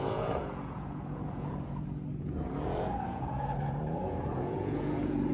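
A car doing donuts in a burnout. Its engine revs up and down while the tires skid and squeal on asphalt. The revs surge sharply about a third of half a second in and climb again about halfway.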